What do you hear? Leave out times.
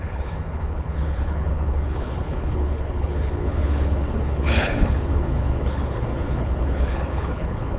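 Steady high insect chirring.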